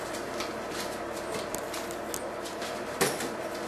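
Homemade foam-padded PVC-pipe nunchucks being swung, with scattered light taps and one louder knock about three seconds in, over a steady background hum.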